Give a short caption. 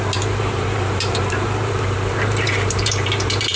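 Oil heating in an aluminium cooking pot, crackling and popping.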